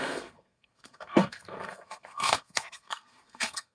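Irregular clicks, crackles and rustles of craft supplies being handled on a desk as a roll of glue dots is picked up.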